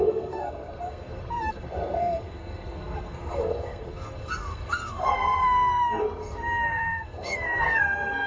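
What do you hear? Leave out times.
Pinscher puppy crying.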